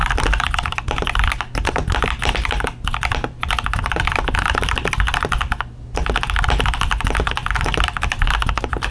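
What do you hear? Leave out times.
Fast continuous typing on a KBD67 Lite mechanical keyboard with linear Gateron Milky Yellow switches, lubed with 205g0 and filmed, which the owner finds lowers the pitch and mutes the switch a little. The keys clack in a dense run, pausing briefly a few times.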